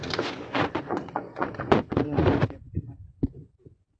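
Footsteps knocking and thunking on a rusty corrugated metal roof: a dense run of knocks for nearly three seconds, then a few sparse thunks.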